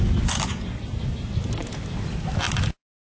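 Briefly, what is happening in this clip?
Two handgun shots fired above a horse's head.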